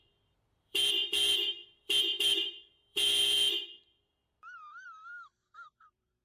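The stock horn of a 2020 Toyota Prius Prime honked six times: a short blast, a quick double, two short toots and a final longer blast. It has a thin, high sound, the horn the owner calls weak and anemic. About four seconds in, a much quieter wavering tone follows.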